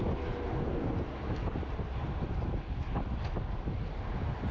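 Wind rushing over the microphone of a camera riding on a moving road bike: a steady low rumble, with a few faint ticks.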